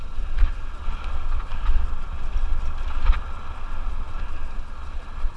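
Wind buffeting a helmet-mounted camera microphone over the noise of a Scott Aspect 770 hardtail mountain bike riding fast down leaf-covered dirt singletrack, with two sharp knocks from the bike over bumps, about half a second in and near the middle.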